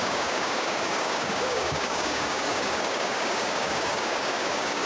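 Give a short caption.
Steady rushing of water from a mountain stream or small waterfall close by, an even hiss that does not change.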